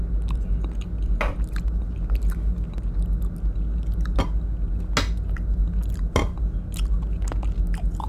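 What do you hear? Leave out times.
Close-miked chewing of tender stewed beef in coconut sauce.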